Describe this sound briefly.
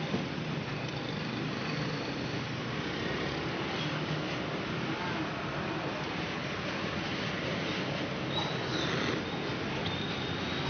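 Steady road traffic noise, an even continuous rumble with no distinct events.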